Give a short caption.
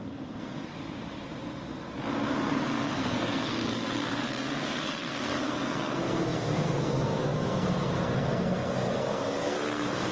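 Dirt-bike and supermoto motorcycle engines revving up and down as the bikes ride the circuit.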